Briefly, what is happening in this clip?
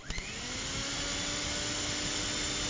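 Electric mixer grinder with a stainless steel jar switched on, blending banana, dates and milk into a shake with a loud, steady motor whine.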